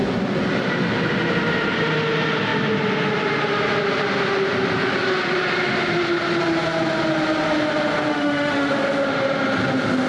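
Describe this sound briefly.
Moscow Metro train pulling into a station: the traction motors' whine falls steadily in pitch as the train brakes, over the rumble of wheels on rail.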